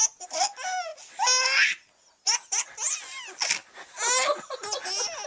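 Baby laughing in repeated bursts of high-pitched laughter, with a brief pause a little over one and a half seconds in.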